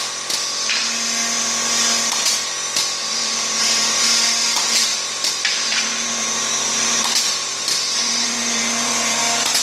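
Automatic beehive-frame drilling machine running: a steady motor hum, with a drilling tone that rises and drops away every couple of seconds. Sharp clicks and short hisses come from its pneumatic cylinders as each frame bar is clamped and drilled.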